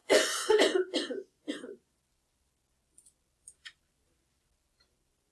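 A person coughing: a quick run of about four loud coughs, followed by a few faint clicks.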